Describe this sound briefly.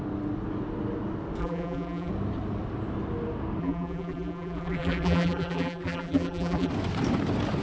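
Hydraulic grapple loader working scrap: its engine and hydraulic pump run with a steady hum while the grapple bites and drops scrap metal, making repeated clanks and crashes.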